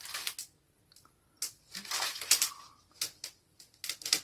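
Freshly lit wood fire in a brazier crackling as it catches well, with irregular sharp cracks and brief hissing between them.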